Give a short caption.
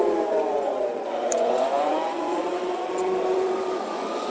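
A motor vehicle engine running nearby.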